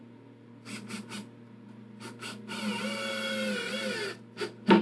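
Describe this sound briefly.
Small cordless electric screwdriver working a screw in plywood.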